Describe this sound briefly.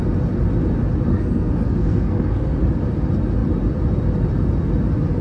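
Steady cabin roar of an Airbus A321 on final approach, heard from a window seat over the wing: airflow noise over the extended landing gear and flaps, together with the IAE V2533 engines, with a steady low hum underneath.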